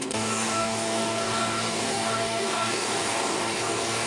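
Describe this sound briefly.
Oleo-Mac MB90 backpack power mist blower, its small two-stroke engine running at a lower speed.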